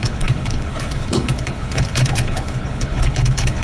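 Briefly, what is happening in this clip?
Light, irregular clicks and taps of fingers handling a laptop's plastic chassis and small parts, over a low steady hum.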